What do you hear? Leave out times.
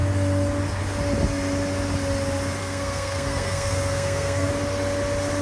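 Caterpillar 385C L ME excavator's diesel engine running under hydraulic load as the boom lifts and the bucket curls, with a steady whine over a deep hum.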